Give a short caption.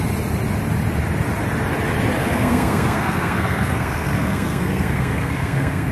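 Road traffic of cars and motorcycles driving past.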